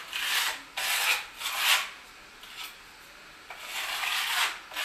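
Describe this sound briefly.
Steel wall-finishing blade scraping and spreading a white coat over a rough cement wall.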